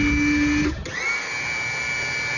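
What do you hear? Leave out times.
Electric-hydraulic power unit driving a two-cylinder cable puller for trenchless pipe replacement, running in repeated strokes. Each stroke starts with a rising whine that settles into a steady high-pitched whine.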